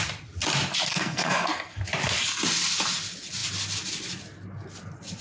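Paper bag of sesame seeds crackling and crinkling as it is handled and tipped, followed by a softer, fading rustle as the seeds are shaken out.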